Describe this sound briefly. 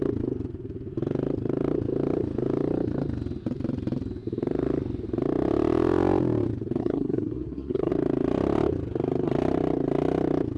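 Dirt bike engine running under load while riding, its pitch rising and falling as the throttle is opened and closed. The note dips briefly a couple of times when the throttle is shut.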